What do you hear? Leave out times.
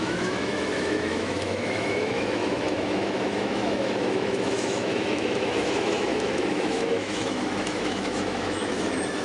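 2000 New Flyer C40LF CNG bus heard from aboard: its Detroit Diesel Series 50G natural-gas engine and Allison B400R transmission run with a steady whine.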